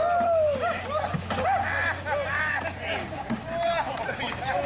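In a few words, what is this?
water splash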